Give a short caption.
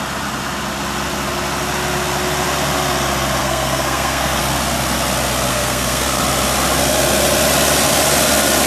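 JCB 3DX backhoe loader's four-cylinder diesel engine running under load as the machine pushes soil with its front bucket.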